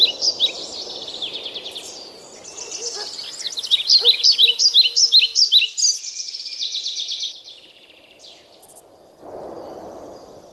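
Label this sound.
bird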